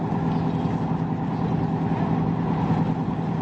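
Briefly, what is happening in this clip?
An engine idling steadily, a constant low hum that holds one pitch and neither revs nor fades.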